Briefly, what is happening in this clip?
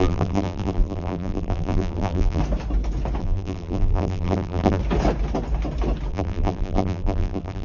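Room contents rattling and creaking as an apartment shakes in a strong earthquake: a continuous low rumble with dense, irregular clicks and rattles.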